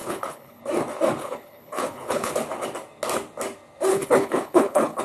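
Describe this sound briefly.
Metal spoon scraping and stirring flour through a wire mesh sieve over a steel bowl: a steady run of quick rubbing, scratching strokes.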